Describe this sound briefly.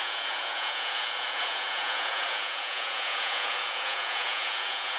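LSWR Class M7 0-4-4T steam tank locomotive standing with steam escaping in a loud, steady hiss that does not change.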